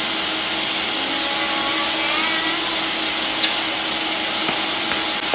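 Countertop blender running steadily, blending red chile salsa. It is the third run, to break up the chile chunks that remain. A steady motor hum sits under an even rushing whir.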